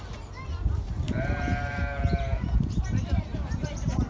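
A goat bleating once, a long call lasting about a second, starting a little over a second in.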